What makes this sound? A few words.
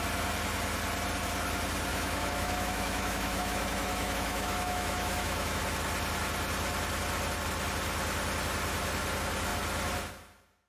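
truck exhaust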